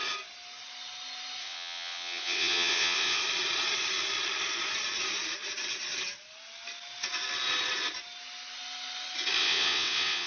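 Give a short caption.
Dremel Saw-Max with a tile blade cutting a curved notch in a floor tile: a steady motor whine under a gritty grinding.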